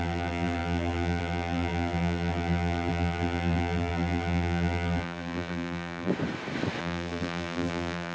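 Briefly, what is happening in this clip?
Storm-force wind blowing hard across the microphone, with waves breaking against the shoreline rocks.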